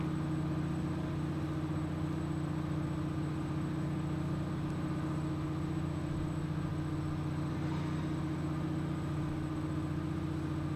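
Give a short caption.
A steady low engine hum.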